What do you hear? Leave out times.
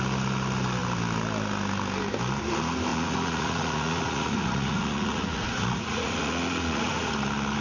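Engine of a lifted off-road Toyota pickup working through deep mud: steady running.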